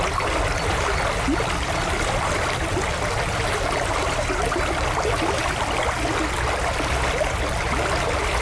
Oud-Heverlee, Belgium - The Nethen river
The Nethen river flowing quietly in a small and bucolic landscape. The funny fact is that this recording is made on the linguistic border, north speaking dutch, south speaking french.
29 March